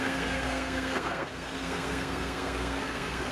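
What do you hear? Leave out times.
Volvo crawler excavator's diesel engine running steadily with a constant hum while the machine swings and loads.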